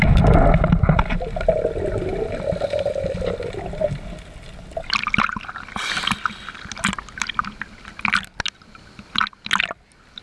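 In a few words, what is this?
water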